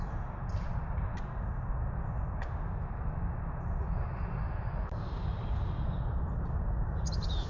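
Steady rushing outdoor noise, with small birds giving several short high chirps in the first half and a quick run of repeated high notes near the end. A few faint clicks are scattered through.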